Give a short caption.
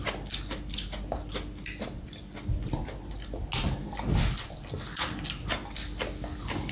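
Crisp Danstar crisphead lettuce leaves crunching and crackling faintly as they are handled, torn and bitten: a scattered run of short crackles.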